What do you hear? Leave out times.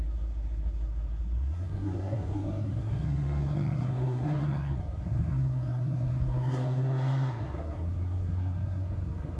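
Fox-body Mustang GT's 5.0 V8 through an aftermarket H-pipe and Magnaflow cat-back exhaust, heard from inside the cabin. It idles.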